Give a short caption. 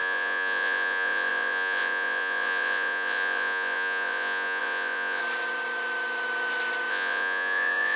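Mooney M20J 201's four-cylinder Lycoming engine and propeller running during the landing, a steady hum with a high whine.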